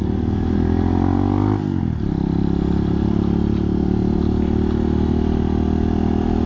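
Hawk 250 dual-sport motorcycle's single-cylinder engine under way, heard from the rider's helmet. Its note rises for about two seconds as it accelerates, drops sharply as the rider shifts up, then holds steady.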